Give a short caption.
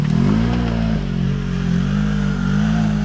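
Side-by-side UTV engines. One idles steadily close by while another revs up and falls back again and again, spinning donuts in the mud, with its tyres churning and throwing mud.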